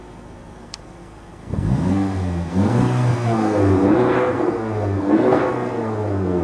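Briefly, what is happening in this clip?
Audi engine through a Fi Exhaust valved exhaust, idling quietly.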